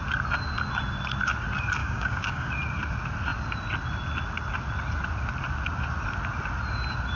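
A person chewing a mouthful of raw wild leek (ramp), with a scatter of small crisp clicks from the crunching. The chewing is faint against a low steady rumble.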